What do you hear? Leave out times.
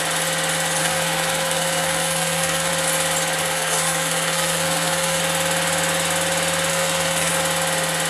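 Old 8mm film projector running: a steady motor and fan hum with a constant pitched whine.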